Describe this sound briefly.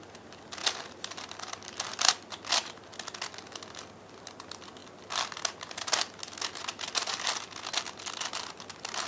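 A V-Cube 5 (5x5x5 puzzle cube) having its plastic layers turned by hand: quick runs of clicks and clacks as the layers snap round, with short pauses between runs.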